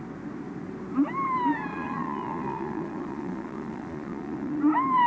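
Two drawn-out humpback whale calls underwater, each sweeping up and then slowly falling in pitch, one starting about half a second in and a longer, louder one near the end, with a couple of short low grunts after the first. A steady low rumble of underwater noise runs beneath them.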